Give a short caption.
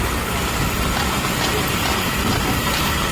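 Small metal-turning lathe running.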